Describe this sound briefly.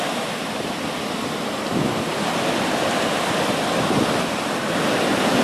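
Ocean surf breaking and washing up the beach in a steady rush.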